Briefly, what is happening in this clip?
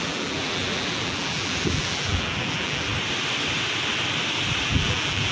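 Cyclone wind and rain: a loud, steady rushing noise, with wind buffeting the microphone.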